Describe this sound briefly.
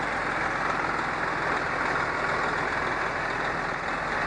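Diesel engine of a 1999 International 9900 semi tractor idling steadily.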